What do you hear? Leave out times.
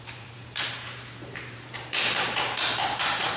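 A hand tool worked against a large sheet of paper.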